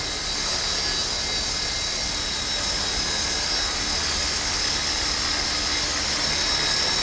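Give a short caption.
Electric 450-size RC helicopter (a T-Rex 450 Pro clone) in flight: a steady high-pitched whine from its motor and main rotor.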